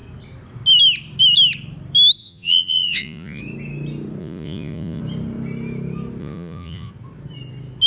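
Oriental magpie-robin giving loud, clear whistled calls, each note sweeping sharply up and down, in about four quick phrases about a second in, with another near the end. These are the bird's territorial calls to a rival.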